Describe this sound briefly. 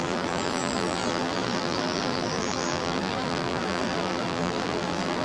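Steady rush of a fast-flowing river's current and rapids, with a few faint bird chirps.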